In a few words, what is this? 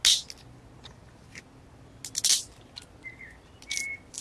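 cracks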